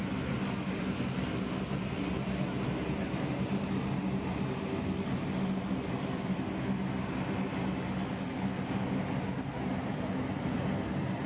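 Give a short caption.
Turboprop military transport plane's engines running steadily as it taxis: a steady propeller drone with a high turbine whine over it.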